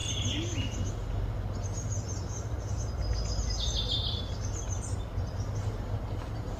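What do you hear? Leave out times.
Birds singing.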